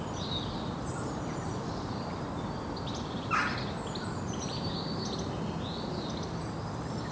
Contención Island Day 61 inner west - Walking to the sounds of Contención Island Day 61 Saturday March 6th
The Drive
Two runners
two cars
one plane
In the sunshine
a blue tit calls
and a nuthatch responds
Pushed by tree roots
the kerb stones
billow down the street